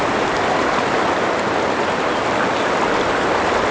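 The Rio Grande rushing over boulders in a rocky riffle: a steady, even rush of water.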